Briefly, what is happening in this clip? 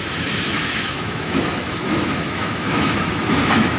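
Wagons of a maintenance train, hopper wagons and flat wagons, rolling past close by on a steady rumble.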